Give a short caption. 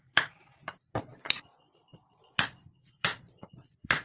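Hammer blows on a wooden block set on top of a steel spindle arbor, driving the shaft down into its bearings in the housing. A few separate strikes come first.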